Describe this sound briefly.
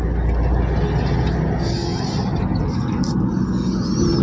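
Car driving on a highway, heard from inside the cabin: a steady rumble of engine and tyre noise.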